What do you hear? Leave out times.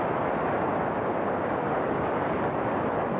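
Wind rushing over the microphone of a camera on a motorcycle riding a gravel forest track, with road and engine noise blended underneath. The noise holds steady.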